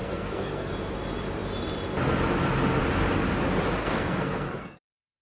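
A steady low hum with background noise, then about two seconds in, louder street traffic noise of passing vehicles, which fades out shortly before the end.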